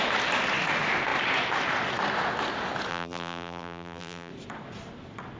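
Crowd applause with many hand claps, loud at first and dying away over about four seconds. Near the end come a few separate sharp taps of a table tennis ball.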